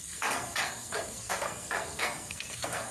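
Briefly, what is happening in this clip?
A steady chorus of crickets, with close-up eating sounds over it: irregular chewing and mouth noises and the odd scrape or clink of a spoon on a dish.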